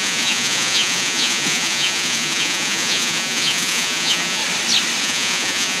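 A small bird chirping over and over, short falling chirps repeated every half second or so, over a steady outdoor hiss.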